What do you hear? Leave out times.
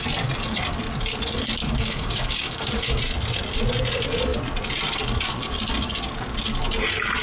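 Rain pattering on a moving vehicle's windows and roof, a dense run of small ticks over a low road rumble.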